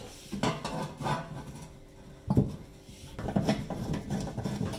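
Sheet-metal fan cover of a Beko fan oven knocking and scraping against the oven's metal cavity as it is fitted back over the fan: a few separate clanks, with a longer run of rattling near the end.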